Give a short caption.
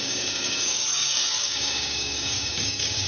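Table saw ripping a long board on a straight-line jig, cutting a straight edge onto a crooked board, with a steady high whine under the cutting noise.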